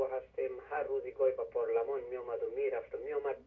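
Speech only: a caller talking over a telephone line, the voice thin and narrow as phone audio is, with a brief pause near the end.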